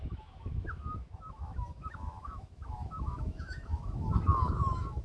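Several birds calling with short chirps and squawks, busiest about halfway through, over a loud, uneven low rumble on the microphone.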